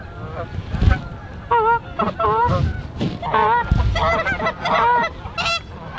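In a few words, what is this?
goose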